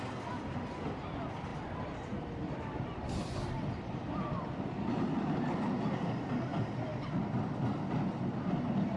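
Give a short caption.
Pinfari steel roller coaster train running along its track past the camera, a steady rattling rumble of wheels on rail, with riders' and crowd voices mixed in.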